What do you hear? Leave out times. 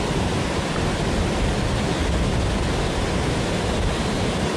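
Steady rush of a mountain stream's flowing water and riffles.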